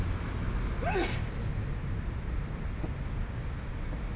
JiLin Park, Taipei City - in the Park
Night in the park, Traffic Sound
Please turn up the volume
Binaural recordings, Zoom H4n+ Soundman OKM II